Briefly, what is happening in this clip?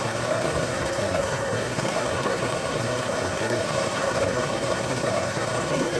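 A Bridgeport milling machine's end mill cutting into the cast iron differential housing of a Dana 60 axle: a steady machining noise with one held mid-pitched tone.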